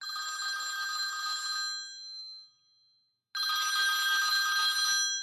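Telephone with a bell-type ring ringing twice, each ring about a second and a half long, with a pause between: an incoming call.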